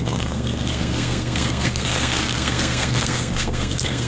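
A person quietly biting and chewing a chicken club sandwich, faint, with soft mouth clicks every so often over a low steady hum.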